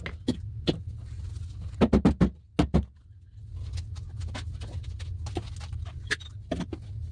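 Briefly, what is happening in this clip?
A cordless drill-driver runs in five short bursts of a steady whine, backing the screws out of small electric motors. Between the bursts, screws and metal parts click and knock on a wooden workbench, with a couple of louder knocks a little after the last burst, over a steady low hum.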